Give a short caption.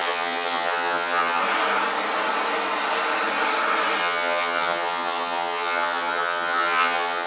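Gas blowtorch flame hissing steadily as it singes the skin of a plucked chicken.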